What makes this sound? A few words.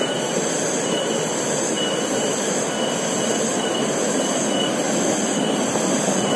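stream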